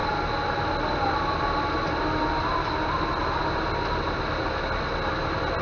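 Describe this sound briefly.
Steady background noise: a constant low rumble and hiss with a thin, steady high whine and faint wavering tones, and no distinct events.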